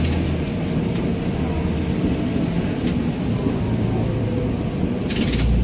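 Old diesel railbus running along the track, heard from the driver's cab: a steady low engine drone with wheel and rail noise. There is a short quick rattle of clicks at the start and again about five seconds in, after which the low drone grows louder.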